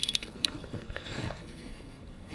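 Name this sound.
fishing reel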